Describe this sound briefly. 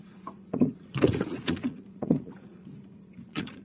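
Knocks and clunks on a fishing boat as a caught fish and gear are handled.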